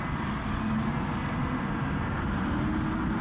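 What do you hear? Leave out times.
Diesel engine of a Case IH Magnum tractor working under load as it pulls a silage trailer through soft, muddy ground. The engine note rises slowly in pitch.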